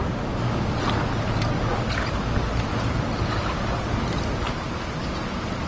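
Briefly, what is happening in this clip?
Wet squelching of blanched cabbage greens being hand-mixed with chili seasoning paste in a stainless steel bowl, over a steady low rumble.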